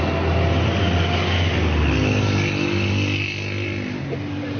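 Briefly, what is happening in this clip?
A road vehicle's engine running close by.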